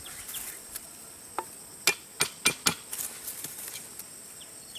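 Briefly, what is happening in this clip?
A machete chopping and trimming wooden sticks.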